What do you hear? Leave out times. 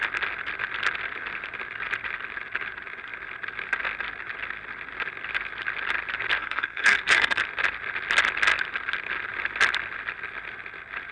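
Bicycle ride over pavement and block paving, recorded on a Drift HD170 action camera: a steady hiss of tyre and wind noise with frequent sharp rattles and clicks as the bike and camera jolt over bumps.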